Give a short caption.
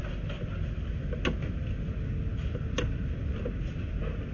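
Folding passenger footpeg on an FKM scooter being worked by hand, giving a few sharp clicks: the strongest just as it starts.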